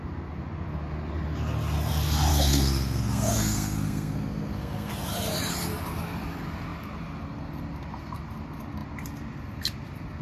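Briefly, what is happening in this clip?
Cars passing on the road close by.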